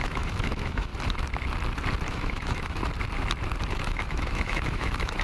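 Motorcycle at highway speed in heavy rain: a steady wind rumble on the camera microphone, with many raindrops ticking against it over an even hiss of rain and road spray.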